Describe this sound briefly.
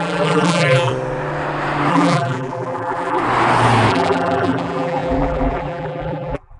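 Cars driving past one after another on a winding road, each engine note swelling as it nears and dropping in pitch as it goes by.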